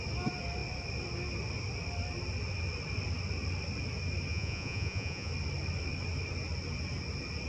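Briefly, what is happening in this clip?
Steady chorus of night insects, two unbroken high pitches, one above the other, with a low rumble beneath.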